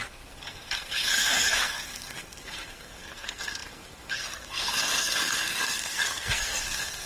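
Radio-controlled off-road car driving on loose gravel, its tires crunching and spraying gravel in two spells, about half a second in and again from about four seconds in.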